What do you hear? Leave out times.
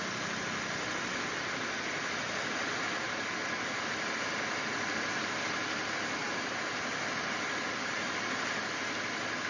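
Engine of a truck-mounted hydraulic crane running steadily while the crane lifts a car, an even noise with no breaks.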